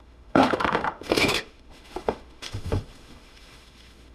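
Rummaging through a plastic toolbox of accessories: small hard parts clatter and plastic wrapping crinkles, loudest in two short bursts in the first second and a half, then a few lighter knocks and a softer rustle.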